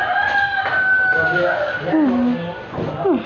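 A rooster crowing once in the background: one long held call that falls away at the end.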